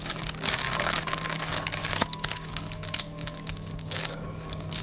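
A thin plastic bag crinkling and rustling as dried bay leaves are taken out of it, in a quick irregular run of crackles that dies down near the end.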